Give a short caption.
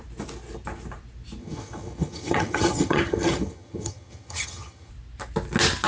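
Tarot cards being handled and shuffled, coming in several short bursts of papery rustling and flicking with quiet gaps between them.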